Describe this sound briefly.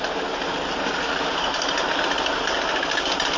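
Steady engine and traffic noise from idling vehicles.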